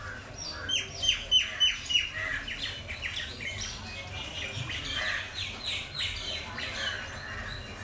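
Felt-tip marker squeaking on paper as a line of text is written: a rapid series of short, high squeaks, each falling in pitch, about four a second. They start about a second in, are loudest early on and tail off near the end.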